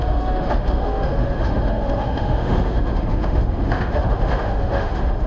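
Cabin noise of a Mitsubishi Lancer Evolution IX rally car at speed on gravel: its turbocharged four-cylinder engine and drivetrain running with a loud, steady rumble, with stones and gravel clicking against the underside.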